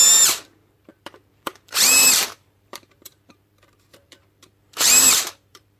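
Cordless drill-driver with a long screwdriver bit, run in short bursts about two and a half seconds apart, each winding up in pitch and winding down as the trigger is released: backing out the case screws of a DeWalt 18V lithium battery pack. There are three bursts, and a fourth starts at the very end.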